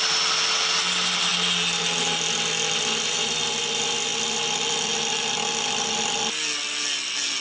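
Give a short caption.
Chicago electric angle grinder with a cut-off disc cutting a slot into a chrome motorized-bike exhaust pipe: a loud, steady grinding whine.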